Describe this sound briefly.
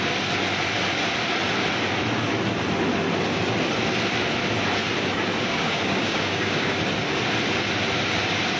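Hot steel rolling mill running: a loud, steady machine din with a low hum as glowing bars move through the roll stands and along the roller tables.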